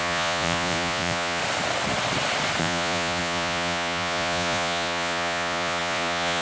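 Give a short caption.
Heavy ocean surf breaking, a steady rushing hiss.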